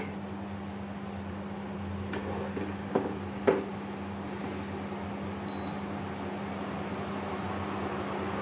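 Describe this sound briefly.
Induction cooktop running with a steady electrical hum and cooling-fan noise.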